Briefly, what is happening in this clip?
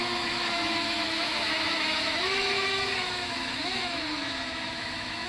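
Electric motors and propellers of a scratch-built foam RC flying-saucer multirotor whirring in flight.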